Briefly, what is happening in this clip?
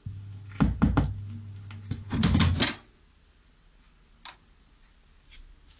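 Lenco SL-301 turntable mechanism.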